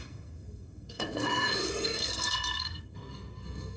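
Steel spoon scraping and clinking against a nonstick pan while scooping out roasted makhana (fox nuts), with a sharp knock about a second in.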